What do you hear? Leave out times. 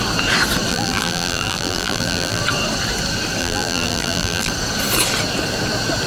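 Eating sounds: wooden chopsticks clicking against a bowl of rice, with chewing.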